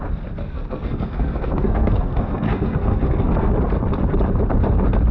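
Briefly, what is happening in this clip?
Mountain bike descending a wet, muddy dirt trail: wind buffeting the action camera's microphone over the tyres rolling through mud and roots, with frequent knocks and rattles as the bike hits bumps.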